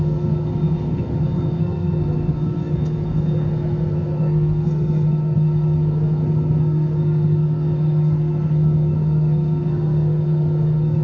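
Cabin noise inside an Airbus A320-214 taxiing, its CFM56-5B turbofan engines at idle: a steady low drone and hum over a constant rush of air.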